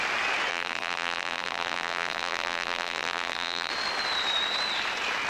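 Audience applauding steadily, with a high sustained tone over the clapping for a moment near the middle.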